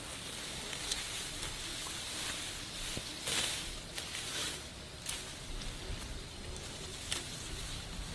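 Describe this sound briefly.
Grass and leaves rustling as fodder grass is cut and gathered.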